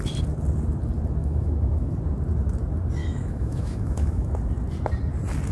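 Steady low outdoor rumble on a handheld phone microphone, with a few faint ticks.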